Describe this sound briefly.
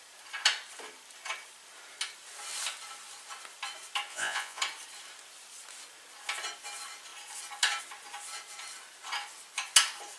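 Metal hand tools and bolts clinking and scraping irregularly against a riding mower's engine as the exhaust is fitted by hand, with short sharp clinks, some ringing briefly.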